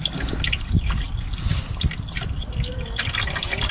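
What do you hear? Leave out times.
Engine oil pouring and dripping, with a few dull knocks.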